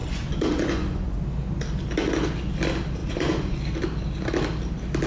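Ice cubes crunched between the teeth, a crunch every second or so, over a steady low hum.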